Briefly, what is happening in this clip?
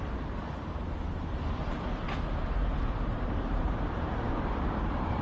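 Road traffic on a town street: cars driving past.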